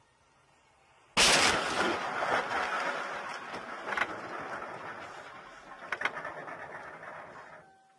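Vehicle collision: a sudden loud crash about one and a half seconds in, then a rush of noise that fades over several seconds, broken by a couple of sharp knocks. It stops abruptly, and a steady high tone comes in near the end.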